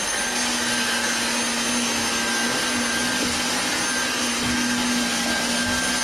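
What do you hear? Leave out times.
Vacuum cleaner running steadily, a loud whooshing noise with a low hum and a high whine held at one pitch.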